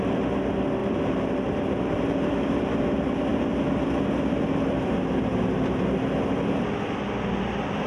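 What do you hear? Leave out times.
SAKPATTANA KM-AMT No.9.9 corn combine harvester running steadily while harvesting standing corn: its engine and machinery make a loud, even drone.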